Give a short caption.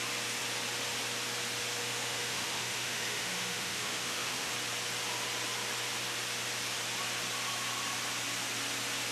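Steady rushing noise of running water, even and unbroken, with a low steady hum underneath.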